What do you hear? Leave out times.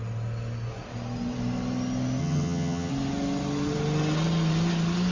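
First-gen Cummins 5.9 L 12-valve turbo diesel making a full-throttle pull in third gear.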